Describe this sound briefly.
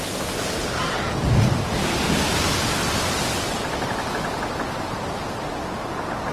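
Storm sound of wind and heavy surf: a steady rushing noise that swells and eases.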